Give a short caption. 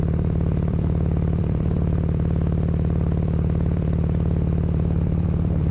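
Harley-Davidson Shovelhead FLH's V-twin engine running at a steady pitch, as when cruising.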